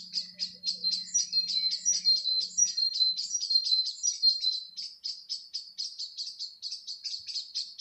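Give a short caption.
Dawn chorus: birds chirping and singing without a break, a dense, rapid high-pitched twittering.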